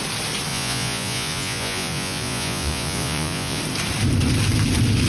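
Heavy monsoon rain pouring steadily, with a low rumble of thunder breaking in a little over three and a half seconds in.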